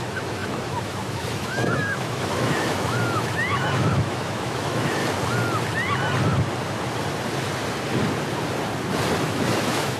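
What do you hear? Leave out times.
Rough surf breaking and hissing in an ocean inlet.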